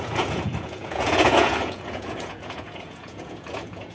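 Wheels of a model Leyland truck rolling and rattling over a concrete floor as the toy is pushed along, loudest about one and a half seconds in, then fading.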